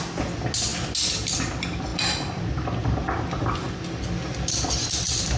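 Metal ladle clinking and knocking against stainless steel pots and bowls while a mackerel steak is lifted out: a few scattered clinks, then quicker ones near the end.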